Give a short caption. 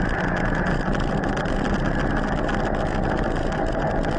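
Electric mountain bike's motor whining steadily in turbo assist, its pitch slowly rising and falling with the riding speed, over a constant rush of wind and tyre noise on asphalt.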